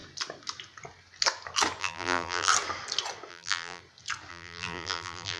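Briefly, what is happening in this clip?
A mouth biting into and chewing a crunchy wavy potato chip: irregular crisp crunches with short pauses between them.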